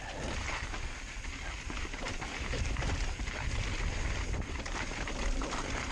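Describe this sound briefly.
Mountain bike descending rocky dirt singletrack: tyres crunching over gravel and rock, with the bike rattling and clattering over bumps and a steady low rumble of wind on the chin-mounted camera.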